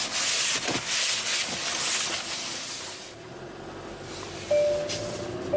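2016 Hyundai Sonata's four-cylinder engine running at low speed, heard from inside the cabin, with a few short bursts of noise in the first two seconds. About five seconds in, a dashboard warning chime starts, a single tone repeating about once a second.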